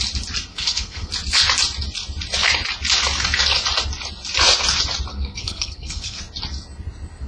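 Trading cards and pack wrappers handled by hand: irregular papery rustling and scraping, in uneven bursts that stop about six and a half seconds in.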